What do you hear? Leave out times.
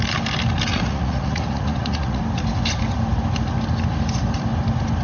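Steady low hum of the workroom, with a few faint clicks and taps from small things being handled on the bench.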